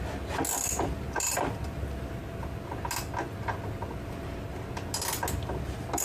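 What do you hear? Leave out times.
Ratcheting clicks from a hand tool in about six short, irregularly spaced bursts, as in strokes of a ratchet being worked.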